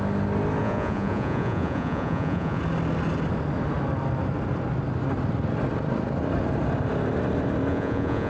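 Motorcycle engine running under way, with a steady rush of wind noise over the onboard microphone.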